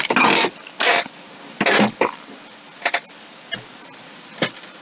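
A handful of faint, short clicks and rustles, bunched in the first two and a half seconds with a few more later.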